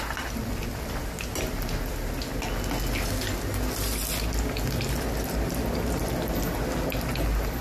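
Semolina-coated potato cutlets deep-frying in hot oil in a metal kadhai: a steady sizzle, with a few sharp clicks of a perforated metal skimmer against the pan as they are turned.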